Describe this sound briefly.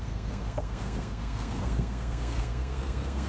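Pickup truck driving along a rural road: a steady low drone of engine and road noise with wind rushing past.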